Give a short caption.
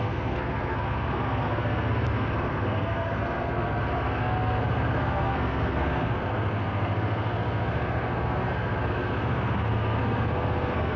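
1999 Orion V transit bus running at road speed, heard from inside the passenger cabin: a steady low drone from the engine and drivetrain, with faint whines that rise in pitch now and then as it pulls.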